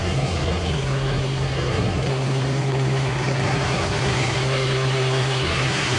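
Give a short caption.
Pulling tractor's diesel engine running hard under load as it drags a weight sled.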